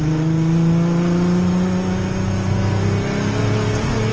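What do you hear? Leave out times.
Turbocharged Ford Barra inline-six race-car engine heard from inside the cabin under hard acceleration. The revs climb and fall repeatedly, with several brief drops where the throttle is lifted.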